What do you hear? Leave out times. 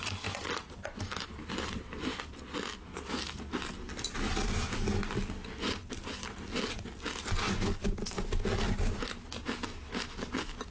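Close-miked crunching and chewing of mouthfuls of shaved ice: a dense, continuous run of crisp crunches and crackles.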